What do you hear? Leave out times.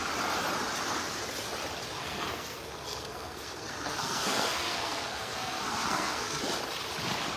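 Small waves from a calm sea washing onto a sandy shore.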